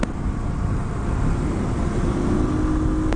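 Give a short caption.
2019 Kawasaki KLX250's single-cylinder engine under way, heard from the rider's seat. It drops away as the bike slows off the throttle.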